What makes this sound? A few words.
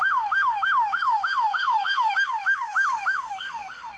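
police siren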